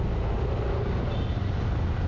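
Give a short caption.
Loud wind rush and buffeting on the microphone of a motorcycle being ridden along a street, with the motorcycle running underneath.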